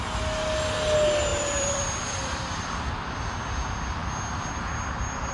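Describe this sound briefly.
Electric ducted-fan model jet, a Freewing F-22 Raptor on 64mm fan and 4S battery, flying past.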